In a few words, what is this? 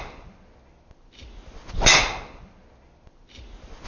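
golf club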